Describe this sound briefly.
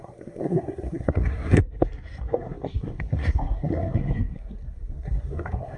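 Muffled underwater sound on a submerged GoPro Hero 7 Black: a low rumble of moving water with many sharp clicks and knocks, and some gurgling.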